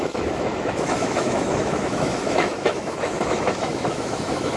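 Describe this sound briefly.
Steam train of BR Standard Class 4MT tank locomotive 80072 running steadily.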